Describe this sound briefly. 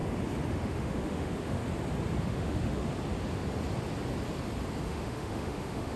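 Storm surf and wind: a steady rush of breaking waves with wind rumbling on the microphone, shifting abruptly in level a few times.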